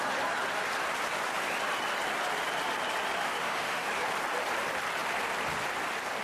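Theatre audience applauding, a dense, steady clapping that starts suddenly and eases slightly near the end.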